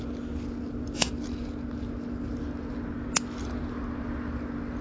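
Scissors snipping green bean pods off the vines: three short, sharp clicks about two seconds apart. A steady low hum runs underneath.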